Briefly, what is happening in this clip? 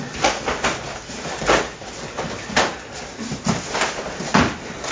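Full-contact karate sparring: punches and kicks landing on bodies and gloved guards as sharp, irregular slaps and thuds.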